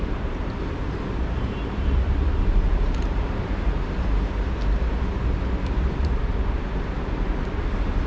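Steady low outdoor background rumble, swelling for a couple of seconds about one and a half seconds in, with a few faint small clicks from the scooter's motor-wire connectors being handled and plugged together.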